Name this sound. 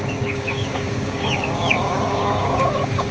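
rooster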